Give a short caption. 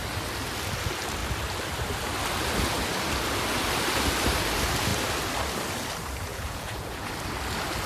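Small waves breaking and washing in over shallow water, swelling and ebbing in slow surges, with wind buffeting the microphone.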